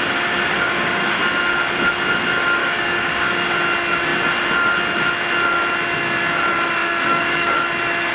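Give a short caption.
TBRC Reflex 38 RC plane's motor and propeller in flight, heard from the camera on board: a steady whine at an unchanging pitch over a rush of wind noise.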